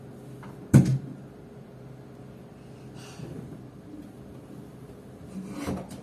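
A blanket being shaken out and spread over a bed, with a soft fabric whoosh about halfway through. A single sharp knock about half a second in is the loudest sound, and softer rustles and knocks come near the end.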